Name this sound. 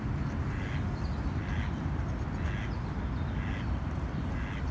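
duck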